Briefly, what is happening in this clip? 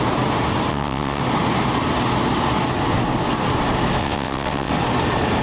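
CLAAS Mega 204 combine harvester running as it cuts and threshes wheat: a steady diesel engine note under the even rush of the threshing machinery.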